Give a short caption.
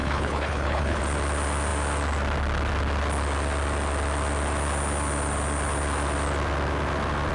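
Paramotor engine and propeller running steadily at cruising power in flight, with a high whine above the drone.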